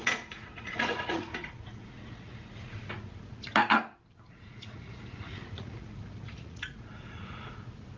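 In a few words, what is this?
chopsticks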